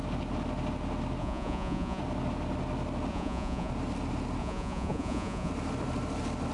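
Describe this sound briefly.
Lobster boat's engine running steadily at cruising speed, with the rush of water churned up in its wake. A constant, unchanging drone.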